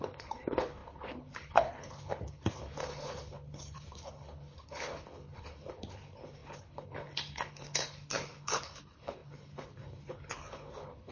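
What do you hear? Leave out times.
Close-up eating sounds of a man chewing and biting on a chicken drumstick and mouthfuls of khichuri and chicken curry eaten by hand: many short, irregular mouth clicks and chewing noises. A faint steady low hum runs underneath.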